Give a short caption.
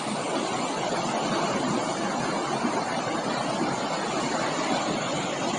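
River rapids rushing over and between rocks: a steady wash of turbulent white water.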